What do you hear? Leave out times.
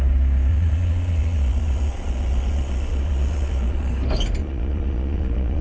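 Hydraulic excavator's diesel engine running steadily under load, heard from inside the cab, with a whine that rises and falls in pitch as the boom and bucket work.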